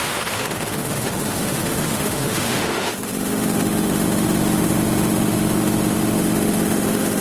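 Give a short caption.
Helicopter cabin noise in flight: a loud, even rush of wind on the microphone.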